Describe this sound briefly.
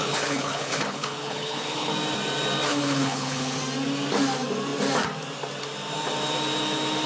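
Electric juicer motor running while juicing carrots, its pitch sagging and rising again as the load changes, with a few sharp knocks.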